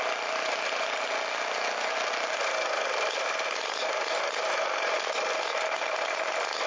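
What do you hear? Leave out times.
Clinton GEM 2½ hp stationary engine running steadily.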